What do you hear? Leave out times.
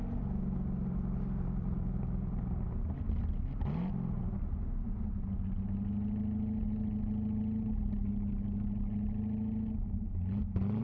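1966 TVR Grantura's 3.5-litre V8 exhaust under way at speed: the engine note climbs, holds a steady pitch for a long stretch.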